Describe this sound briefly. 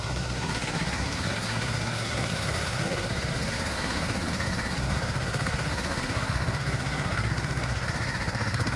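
Pasquali tractor's engine running steadily with a fast, even chugging as it pulls a trailer of corn along the road.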